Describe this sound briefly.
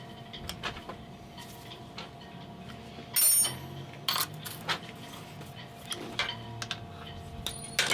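Metal hand tools and MIG torch parts clicking and clinking against each other and the bench.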